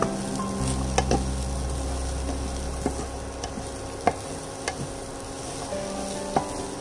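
Wooden spatula stirring chickpeas and grated coconut in a nonstick frying pan over the heat, with a faint steady sizzle and about ten sharp knocks of the spatula against the pan. This is the grated coconut being mixed into the tempered chickpeas for chana sundal.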